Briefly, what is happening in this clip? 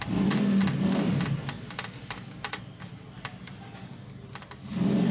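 Small clicks and taps of a laptop heatsink and its screws being handled and fitted back onto the motherboard, with two sharper clicks.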